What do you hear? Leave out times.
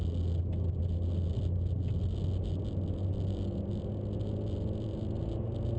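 In-cabin sound of the Peugeot RCZ R's 1.6-litre turbocharged four-cylinder engine under way: a steady low drone.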